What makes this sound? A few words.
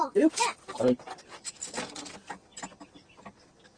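pipe cutter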